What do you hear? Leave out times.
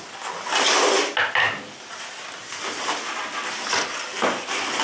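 Clear plastic clamshell packaging being pried open and handled: crinkling and rustling of stiff plastic and cardboard, broken by a few sharp clicks and knocks as the holster and its backing card are pulled out.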